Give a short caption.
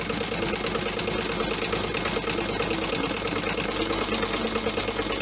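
Brother Innov-is computerised embroidery machine stitching out a design, the needle running at a fast, even rate while the hoop carriage moves the fabric.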